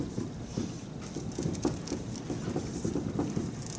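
Dry-erase marker writing on a whiteboard: an irregular run of short taps and strokes as the letters are formed.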